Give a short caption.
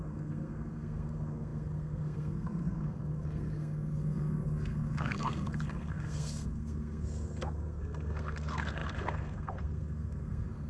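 Stand-up paddleboard paddling.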